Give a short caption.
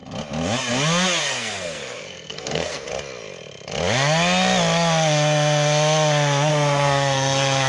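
Husqvarna 445 two-stroke chainsaw starting up.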